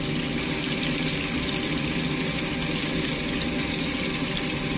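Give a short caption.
Mackerel frying in bubbling hot oil in a pan, with a steady sizzle.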